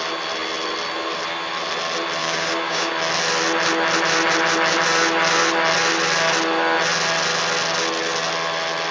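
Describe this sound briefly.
A tricopter's electric motors and propellers whining steadily in flight, several even tones over a hiss of wind and prop wash, heard from on board the craft.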